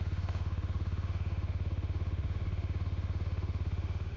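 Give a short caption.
Small Suzuki motorcycle's engine running as it is ridden along a rough dirt track. The engine note rises and falls with the throttle.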